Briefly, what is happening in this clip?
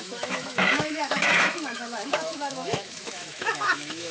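A metal spoon stirring and scraping in a large metal pot of buffalo curry on the fire, with irregular clinks and knocks of metal on metal over a sizzle from the pot. A knife chops green chillies on a flat metal pan lid.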